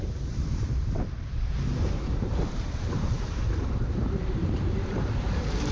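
Water rushing and splashing around the nose of a log flume boat as it moves along the water channel, with wind buffeting the microphone. The sound is steady and loud, with a brief lull at the start and more hiss toward the end.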